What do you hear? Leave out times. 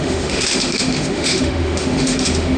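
Paper sticker backing crinkling and rustling in short bursts as it is shaken and flicked off a hand it clings to by static, over a steady electrical hum.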